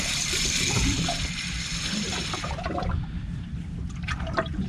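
Water trickling and splashing for about three seconds, then falling away to a few faint clicks and knocks over a low steady rumble.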